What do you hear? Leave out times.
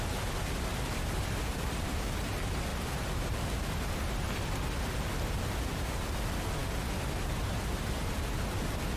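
Steady rain: an even, unbroken hiss with most of its weight in the low end, no separate drops and no thunder.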